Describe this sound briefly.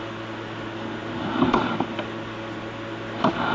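Handling noise from a sewer inspection camera rig as its push cable is fed down the pipe: a steady electrical hum with scattered clicks and knocks.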